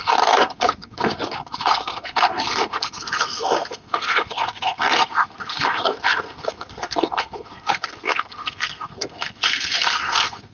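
A latex twisting balloon being squeezed and twisted by hand: a busy run of short, irregular rubber-on-rubber rubs and scrapes.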